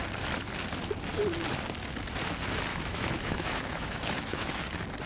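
A plastic feed bag crinkling and rustling as it is handled and opened right at the microphone, with a dense flock of pigeons fluttering their wings around it.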